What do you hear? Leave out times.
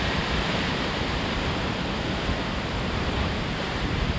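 Sea surf breaking and washing over rocks at the foot of a cliff, a steady rushing wash.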